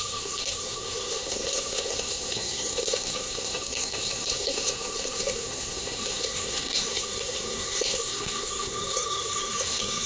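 Small electric motor of a homemade LEGO-compatible monorail engine running on a curved toothed monorail track, with a steady whine and many small irregular clicks and rattles. A louder click comes about six and a half seconds in.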